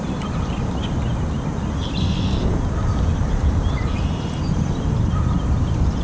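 Low steady rumble of wind on an action camera's microphone, with a sharp click at the start and a short high rasp about two seconds in.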